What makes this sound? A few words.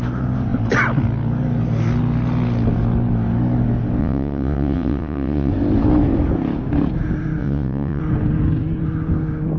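engine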